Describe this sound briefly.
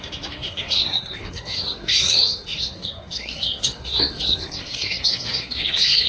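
A flock of aviary songbirds, canaries and European goldfinches, chirping and singing over one another.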